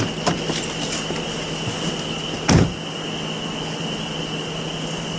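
A car door opening with a couple of light clicks, then shut with a single loud thud about two and a half seconds in. A faint, steady high-pitched tone runs underneath.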